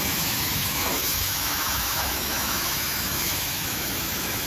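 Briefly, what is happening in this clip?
High-pressure spray wand of a self-service car wash jetting water onto a car's body, a steady hiss of spray.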